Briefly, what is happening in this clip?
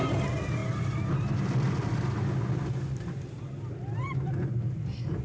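California Screamin' steel roller coaster train running along its track with a steady low rumble, while a frightened child cries out over it.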